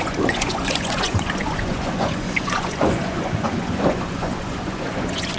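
Water lapping and splashing lightly at the side of a boat as a paddlefish moves at the surface, in irregular small sloshes, with a sharp tap near the end.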